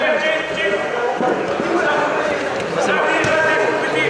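Players and spectators shouting across a large covered sports hall during a five-a-side football match, with a couple of sharp thuds of the football being kicked on the artificial turf.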